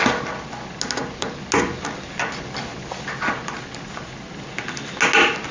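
Small plastic clicks and taps as Lego wheels with axle pins are handled and set down on a wooden tabletop, scattered irregularly, the loudest a sharp double click a little before the end.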